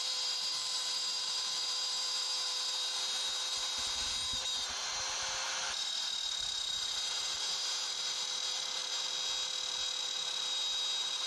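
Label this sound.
router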